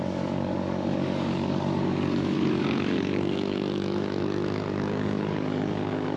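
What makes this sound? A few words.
motor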